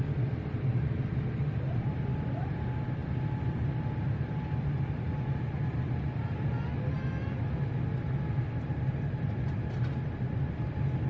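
Steady low rumble of airliner cabin noise in flight: jet engine and airflow noise heard from a window seat. A faint steady whine joins about one and a half seconds in, and the upper hiss fades just before the end.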